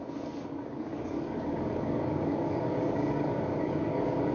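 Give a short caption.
Setra S415NF city bus's diesel engine running.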